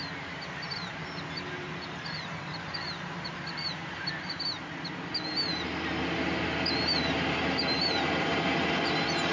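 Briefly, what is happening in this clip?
Heavy diesel machinery running in a rail yard.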